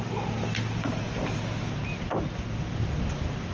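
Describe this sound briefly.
A few sharp knocks and slaps from a kung fu form on a wooden deck: hands and feet striking the boards and the body during the movements.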